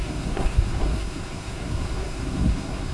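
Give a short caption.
Wind buffeting the camera microphone over the rumble of a full-suspension mountain bike rolling fast down a dirt singletrack.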